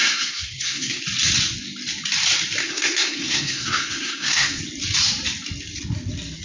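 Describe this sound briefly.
Kitchen tap running over a bundle of metal spoons and utensils that are being scrubbed with a sponge in a stainless steel sink.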